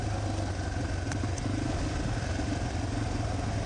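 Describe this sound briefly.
Yamaha TT-R 230 trail bike's single-cylinder four-stroke engine running steadily under way on a dirt trail, its note changing little, with a few faint clicks from the bike over the ground.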